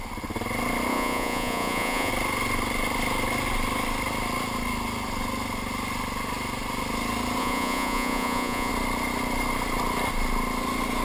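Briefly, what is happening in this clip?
Suzuki DR-Z400's single-cylinder four-stroke engine running as the dirt bike is ridden along a trail, its pitch rising and falling with the throttle.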